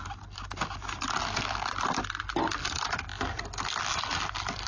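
Small plastic action-figure parts being handled: irregular sharp clicks and light crinkling, some in quick runs.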